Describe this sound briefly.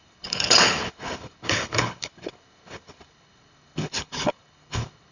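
Metal binder clips being pried open and taken off a pair of glass plates, a rapid run of sharp clicks and clinks of metal on glass and glass on the countertop.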